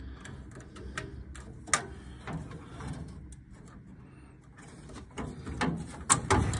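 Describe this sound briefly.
Furnace wiring being handled by hand: the wire bundle rustles and spade connectors click as the neutral leads are pulled off and pushed onto a control board's terminals, with a few sharper clicks along the way.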